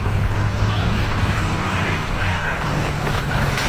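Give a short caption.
Pickup plow truck driving up and passing close.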